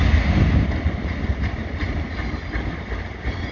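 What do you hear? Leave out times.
Railhead treatment train hauled by two Class 73 locomotives passing at speed: a steady low drone from the locomotives, rumble of wheels on rail, and a loud hiss from the high-pressure water jets blasting the railhead.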